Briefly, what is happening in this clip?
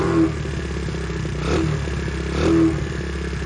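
Honda Gorilla Z50J's small four-stroke single-cylinder engine idling through a Takegawa full exhaust.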